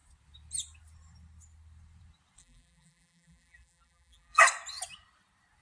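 Vizsla giving one loud, short bark about three-quarters of the way in, followed by a smaller second yelp.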